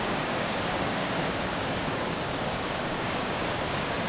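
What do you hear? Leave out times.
Ocean surf breaking.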